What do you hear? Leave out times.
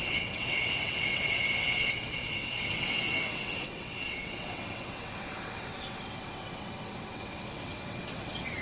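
Haas GT20 CNC lathe turning a metal bar.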